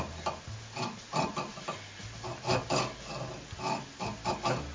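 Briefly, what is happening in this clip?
Small file working the steel threads of an auger bit's pilot screw in many short strokes with brief pauses, sharpening the thread edges so they cut a clean thread track in the wood.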